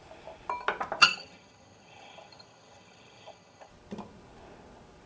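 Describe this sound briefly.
A small glass bowl clinking against ceramic serving bowls as chopped vegetables are tipped out of it: scattered sharp chinks, some with a brief ring.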